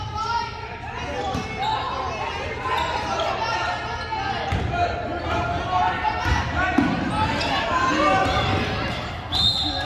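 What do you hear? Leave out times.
A basketball being dribbled on a hardwood gym floor, amid voices calling out across the echoing gym.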